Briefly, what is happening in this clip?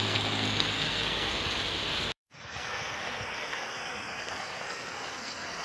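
Rain falling steadily onto standing water and thatched roofs: a dense hiss with scattered drop ticks.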